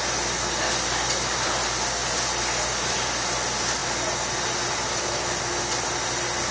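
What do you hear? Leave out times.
Jackson commercial dishwasher running a cycle.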